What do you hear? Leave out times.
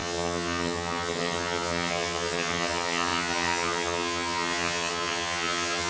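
Small-block Chevrolet 427 V8 running on an engine dyno. It idles steadily.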